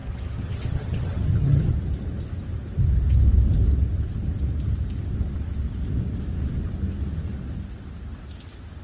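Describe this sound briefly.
Steady hard rain with a thunderstorm overhead.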